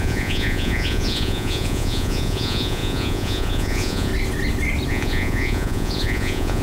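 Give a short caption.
Small birds chirping repeatedly, faint, over a steady low hum.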